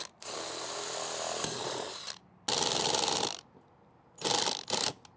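A Ryobi cordless drill runs steadily for about two seconds, boring a pilot hole into the siding board. Then a Ryobi cordless impact driver hammers a screw through a metal mounting bracket in a louder burst of about a second, followed by two short bursts near the end as the screw is seated.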